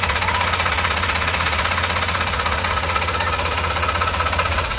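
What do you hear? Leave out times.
Sonalika DI-35 RX Sikander tractor's diesel engine running.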